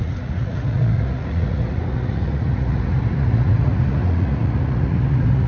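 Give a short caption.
City street traffic: motor vehicle engines running and passing, with a low rumble that rises and falls.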